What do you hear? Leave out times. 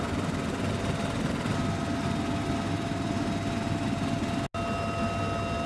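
Steady helicopter cabin noise with a high whine.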